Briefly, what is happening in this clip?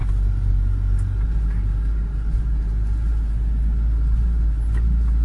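2019 UAZ Patriot with its ZMZ Pro petrol engine driving slowly over rough ground, heard from inside the cabin: a steady low engine drone and rumble, with a few light clicks and knocks here and there.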